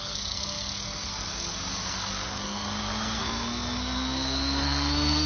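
Electric RC helicopter, a Goblin 380 converted to 420 with an Xnova 980kv motor, spooling up on the ground. The high motor and gear whine and the rotor tone rise steadily in pitch and get louder as the rotor head gathers speed.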